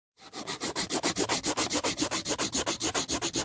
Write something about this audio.
It's the sound of a marker painting on paper